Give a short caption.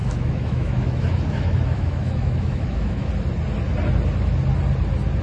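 Low, steady engine drone with no revving from a lowered Honda Civic creeping at idle over a steel-grated ferry loading ramp.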